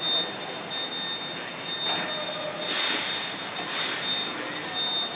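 Car assembly plant ambience: machinery noise with a steady high-pitched whine, and two short hisses a little past the middle.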